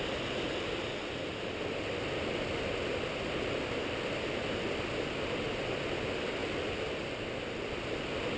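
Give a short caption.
Waterfall rushing steadily as it cascades down a sloping rock face.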